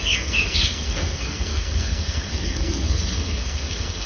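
A few short bird chirps in the first second, over a low steady rumble and a faint hiss.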